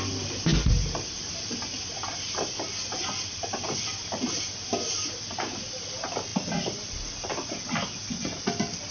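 Pieces of pork offal sizzling on a flat iron griddle, with a faint steady hiss and many small scrapes and taps of a metal utensil as they are pushed and turned. A sharp clack comes just under a second in.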